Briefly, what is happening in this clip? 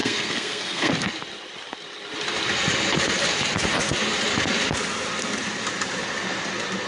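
Model train rolling along the layout track.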